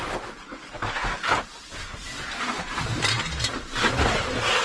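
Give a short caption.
Irregular scraping and rustling of a caver's gear and clothing against the rock as he lowers himself on a rope down a narrow mine shaft.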